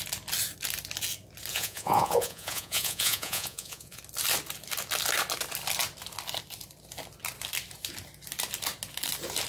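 Foil wrapper of a 2021 Score football card pack crinkling and tearing as it is peeled open by hand: a rapid, irregular run of crackles that thins out near the end.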